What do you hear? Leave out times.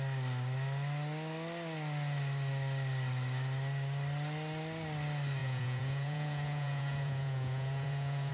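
68cc Dolmar 120si two-stroke chainsaw with a 24-inch bar, held at full throttle under heavy load while ripping a slab lengthwise from a log in an Alaskan chainsaw mill.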